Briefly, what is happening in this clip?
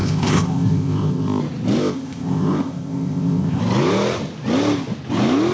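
Rock bouncer buggy's engine revving hard at full throttle, its pitch surging up and down again and again, with sharp knocks.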